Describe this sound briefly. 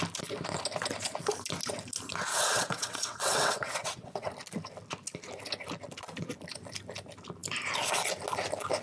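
Close-miked eating: spicy black instant noodles slurped in several loud bursts, with steady chewing and small wet mouth clicks between them.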